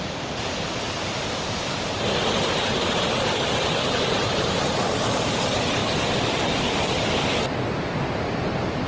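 Rushing whitewater of a mountain stream, a steady noise. About two seconds in it jumps louder and brighter, and about seven and a half seconds in it drops back suddenly.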